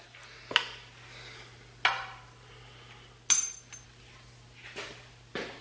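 Light metallic knocks and clinks of metal pipe being handled on a workbench: five separate strikes about a second apart, one with a short high ring about three and a half seconds in.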